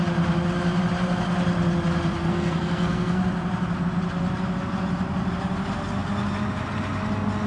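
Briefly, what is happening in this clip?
New Holland FR780 forage harvester and New Holland T7 tractor running steadily together while chopping maize into a trailer: a continuous droning machine hum.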